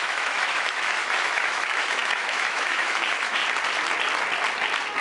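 Audience applauding, a steady dense clapping that begins to die down at the very end.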